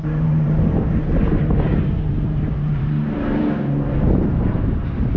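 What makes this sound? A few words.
engine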